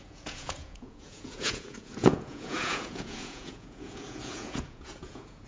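A cardboard box being handled on a wooden tabletop: scattered light knocks and taps, one sharper knock a little over one and a half seconds in, between stretches of soft cardboard scraping and rustling.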